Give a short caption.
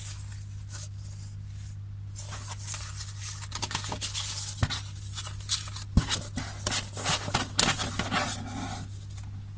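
Paper record sleeves rustling and sliding as 7-inch vinyl singles are handled, a disc slid part way out of its paper sleeve, with small taps and ticks.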